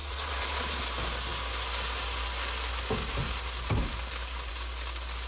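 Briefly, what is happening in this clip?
Food sizzling and frying in a hot wok while being stirred, with a few knocks of a utensil against the pan.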